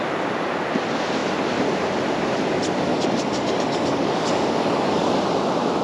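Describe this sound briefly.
Ocean surf breaking and washing up a sandy beach, a steady rushing.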